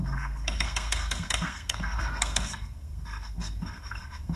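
Marker pen writing on a whiteboard: faint, quick scratchy strokes coming unevenly as a line of words is written.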